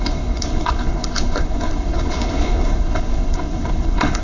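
Small clicks and taps from fingers handling a flex cable and pressing its connector into place inside an opened MacBook Air, with one sharper click about four seconds in.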